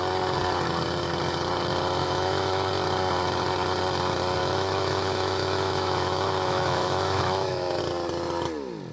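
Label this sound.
power tool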